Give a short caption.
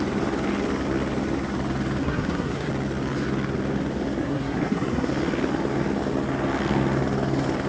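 Helicopter approaching.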